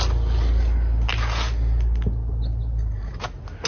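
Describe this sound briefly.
A low steady hum with a few clicks.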